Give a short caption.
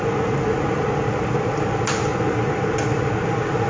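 Steady machine hum in a kitchen, holding one level throughout.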